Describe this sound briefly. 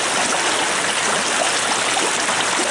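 A shallow, spring-fed mountain stream rushing over rocks and small cascades, a steady full hiss of running water.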